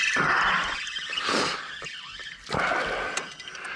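A small hooked bass splashing at the surface as it is reeled in to the boat, heard as a few short, irregular splashy bursts.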